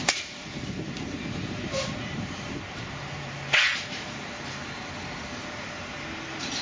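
Batting practice in a cage: a baseball bat cracks sharply against a pitched ball about a third of a second in and again at the very end, with a louder, rougher burst about four seconds in, over a steady low rumble.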